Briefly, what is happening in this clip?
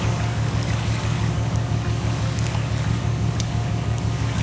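Steady low drone of a ship's diesel engine running, with a fast, even throb.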